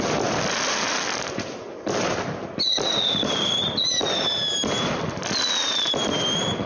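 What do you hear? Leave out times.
Fireworks going off. Dense banging and crackling bursts come first.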